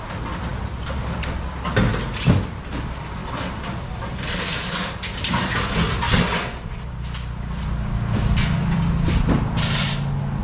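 A vehicle engine idling steadily, with a few knocks about one and a half seconds in and bursts of hiss about halfway through and again near the end.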